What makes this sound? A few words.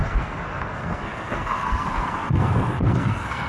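fireworks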